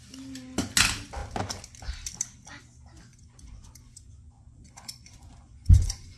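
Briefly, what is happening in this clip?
Die-cast toy cars and a toy helicopter clicking and clattering against each other and the sides of a plastic bin as they are picked up and handled, in scattered irregular knocks with a few sharper ones standing out.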